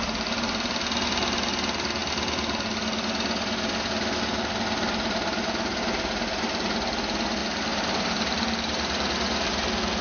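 1938 AJS 38/22 racer's 350cc single-cylinder overhead-valve four-stroke engine, running on methanol, firing steadily at an even pace.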